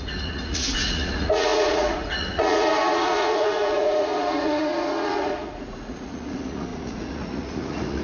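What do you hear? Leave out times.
Nathan K5LA multi-chime air horn on an EMD F40PH-2 diesel locomotive sounding in several long blasts and one short one as the passenger train passes. Between blasts, the passenger cars' wheels rumble and clickety-clack over the rail joints.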